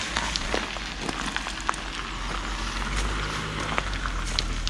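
Rustling and irregular crackling from tent nylon being handled and dry fallen leaves underfoot, over a low steady rumble.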